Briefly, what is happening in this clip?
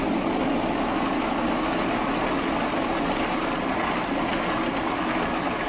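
Food processor running steadily, puréeing roasted butternut squash and onions with a little stock.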